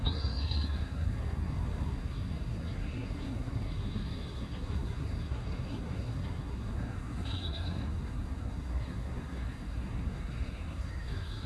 Leiden, Nederland - Von Siebold Memorial Garden (Hortus Botanicus, Leiden)
The Von Siebold Memorial Garden in the Hortus Botanicus in Leiden.
Binaural recording.
Leiden, Netherlands, 10 April 2016, ~12:00